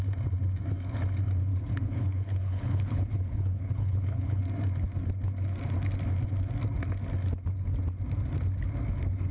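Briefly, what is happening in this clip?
Loud, steady low rumble picked up by a seat-post-mounted camera on a moving bicycle: road vibration and wind on the camera housing as the bike rides over wet pavement, with city traffic mixed in.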